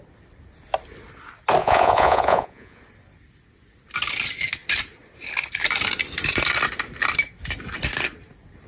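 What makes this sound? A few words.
toy cars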